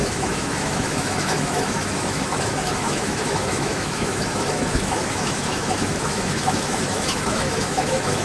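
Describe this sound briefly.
Chicken pieces frying in masala in a pan.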